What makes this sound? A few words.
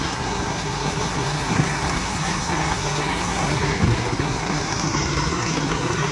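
paver engine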